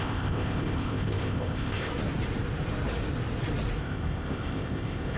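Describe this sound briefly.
Passenger train running on the rails with its wheels clacking over joints.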